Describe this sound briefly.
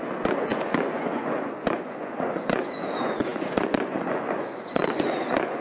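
Fireworks display: aerial shells bursting overhead in a rapid, irregular series of sharp bangs over a continuous crackling din.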